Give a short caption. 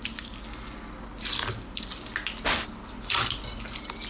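Slime pressed and squeezed by hand, crackling and popping.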